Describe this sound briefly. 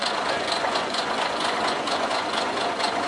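Engine of a vintage Saurer bus idling.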